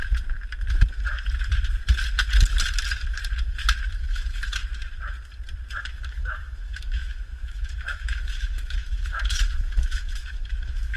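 Dense bamboo canes rustling, scraping and clacking against the body and camera while someone pushes through a thicket on foot, with a heavy low rumble of handling and movement on the microphone.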